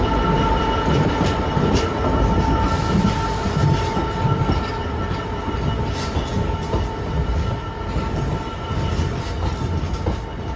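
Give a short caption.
Class 66 diesel-electric locomotive, its two-stroke engine running, approaches and passes close by hauling a train of biomass hopper wagons.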